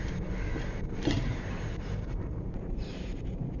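Gas stove burner running under a covered pan of coconut cream being brought to a boil: a steady low rumble, with one faint tap about a second in.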